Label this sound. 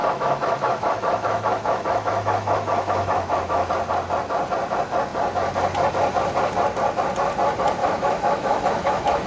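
model train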